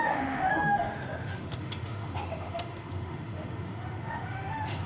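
A rooster crowing twice, once at the start and again about four seconds in, with faint clicks of handling in between.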